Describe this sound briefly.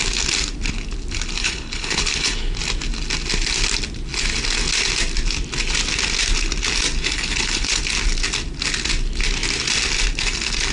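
GAN 11 M Pro magnetic speedcube turned rapidly by hand: dense, fast plastic clicking and clacking of the layers as algorithms are run through at full speed, with a few brief pauses.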